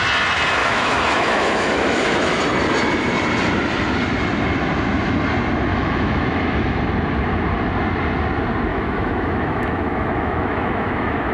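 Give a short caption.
Airbus A318's twin jet engines at takeoff power as it lifts off and climbs away.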